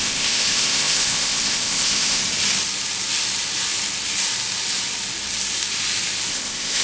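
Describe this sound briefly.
Vegetables and kimchi sizzling as they stir-fry in an enamelled cast-iron skillet, a wooden spatula scraping and clicking against the pan.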